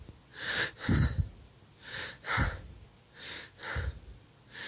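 A person breathing slowly and heavily in and out: about four breaths, each a pair of airy puffs, roughly a second and a half apart.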